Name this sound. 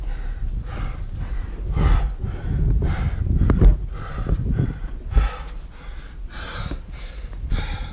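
breathing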